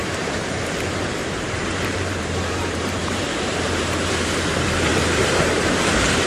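Ocean swell surging and washing around sea rocks, with a low wind rumble on the microphone. The wash grows louder about four and a half seconds in.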